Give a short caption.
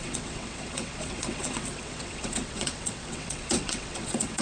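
Hook pick and tension wrench working the pins inside an Avocet padlock.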